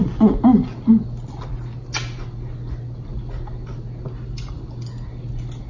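A person eating salad hums a few pleased 'mm' sounds through a full mouth over the first second, then chews, with a few short crunches and clicks. A steady low hum runs underneath.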